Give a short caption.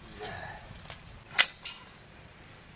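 Large knife scraping the scales off a small river fish held over a steel basin of water.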